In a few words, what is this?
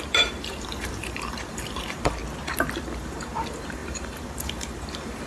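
cutlery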